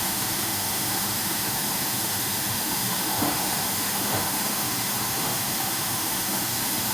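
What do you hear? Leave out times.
Hoover Dynamic washing machine on a Delicate 40 wash, with a steady hiss of water running into the drum over a low hum and a few faint clicks.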